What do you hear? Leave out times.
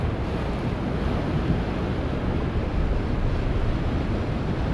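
Ocean surf washing onto a sandy beach.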